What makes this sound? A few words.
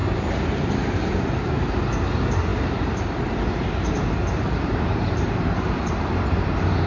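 diesel train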